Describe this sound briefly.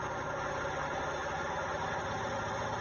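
Indesit front-loading washing machine running with a steady, unchanging hum and whir.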